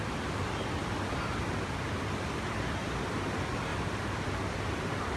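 Indoor standing-wave surf machine running: a thin sheet of water pumped fast over the ride surface, making a steady, unbroken rush of water.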